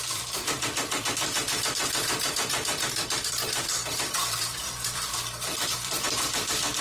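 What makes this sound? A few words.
coin counter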